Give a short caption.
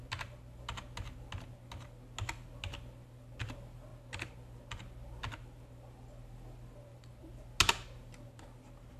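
Computer keyboard being typed on.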